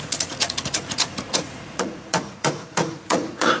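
Light, irregular clicks and taps, several a second, from the polyethylene band muff and its strap being handled and pressed into place on the plastic outer casing of a pre-insulated pipe.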